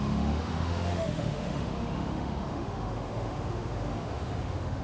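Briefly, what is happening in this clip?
Street ambience.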